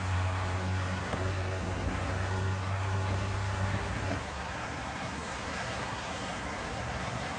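Steady rushing noise of river water and city traffic. A low steady hum sits under it and cuts off about four seconds in.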